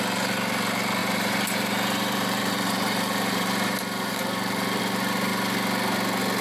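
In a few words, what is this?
mower engine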